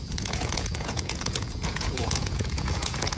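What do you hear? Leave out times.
Crackling wood fire: irregular snaps and pops of burning logs over a low steady rumble.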